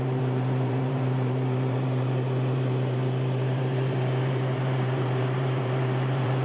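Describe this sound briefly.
Cabin drone of a Cessna Conquest twin turboprop in cruise: the propellers and engines give a steady deep hum with a few higher steady tones over a constant hiss.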